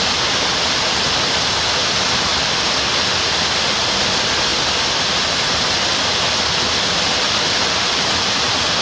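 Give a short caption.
Steady rush of a small waterfall splashing into a rock pool.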